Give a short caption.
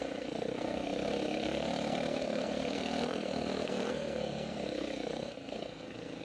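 KTM 450 dirt bike's single-cylinder four-stroke engine revving up and down with the throttle on a trail. Short bursts come first.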